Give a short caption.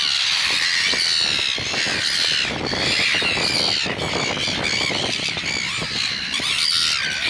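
A large flock of red-billed gulls calling constantly, many harsh squawking calls overlapping at once.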